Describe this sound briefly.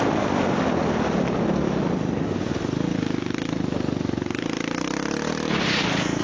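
Dirt bike engine under way on a cross-country trail, its pitch rising and falling over and over as the throttle is opened and closed. A few short knocks and rattles come from the bike over the rough ground.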